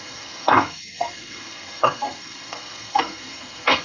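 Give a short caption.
A few irregular knocks and taps of small objects being handled.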